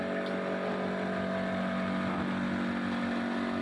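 Electric water pumps of a reverse-osmosis filtering system running, a steady, even motor hum.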